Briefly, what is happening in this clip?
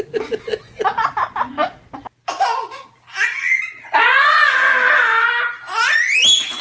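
A baby and a man laughing together.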